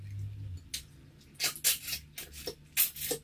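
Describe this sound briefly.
Close-up mouth sounds of someone eating amala and stew with her fingers: an irregular string of short, wet smacks and clicks of lips and fingers.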